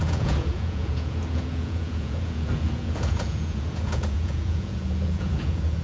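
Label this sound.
bus engine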